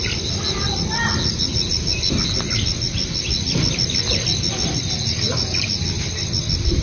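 Insects chirping steadily, faint: a continuous high buzz with a pulsed chirp about five times a second, over a low outdoor rumble.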